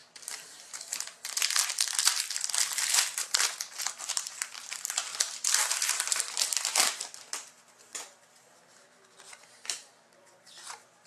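A trading card pack's foil wrapper crinkling and tearing as it is opened, with dense crackling for about six seconds. After that come a few short rustles as the cards inside are handled.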